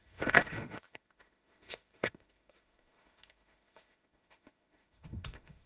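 Paperboard product box being opened by hand: a scrape as the flap is pulled open about half a second in, two sharp cardboard clicks around two seconds in, and a softer rustle of the lid and packing near the end.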